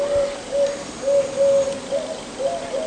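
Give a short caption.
A pigeon cooing: a run of short, soft, low coos repeated in phrases.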